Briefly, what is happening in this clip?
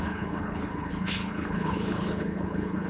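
A steady low mechanical hum, even in pitch, like a motor running.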